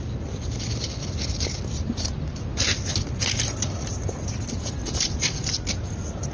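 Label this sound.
kitten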